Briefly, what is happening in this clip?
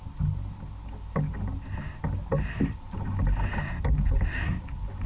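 Water knocking and lapping against a small boat's hull, with irregular low thumps and short knocks.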